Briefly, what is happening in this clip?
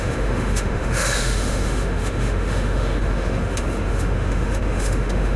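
Steady low hum of a car running, heard from inside the cabin.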